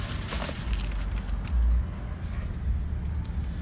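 Thin plastic shopping bag rustling and crinkling as a packaged item is pulled out of it, over a steady low rumble that swells briefly near the middle.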